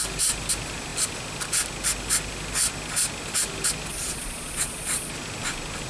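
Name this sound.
marker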